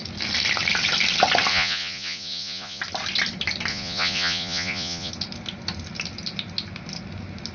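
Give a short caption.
Battered chickpea-flour vegetable fritters deep-frying in hot oil in a wok.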